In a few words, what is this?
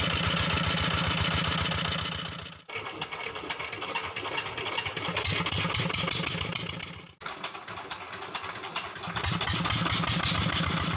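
diesel engine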